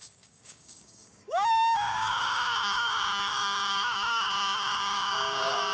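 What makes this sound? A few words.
human scream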